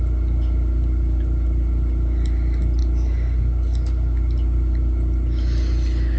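Room tone: a steady low hum, with a few faint clicks around the middle.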